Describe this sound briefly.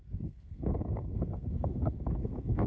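Wind buffeting the microphone.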